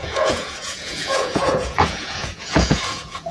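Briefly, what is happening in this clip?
A flat paintbrush scrubbing a solvent-wet circuit board.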